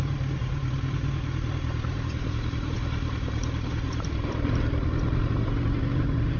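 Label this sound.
motorcycle engine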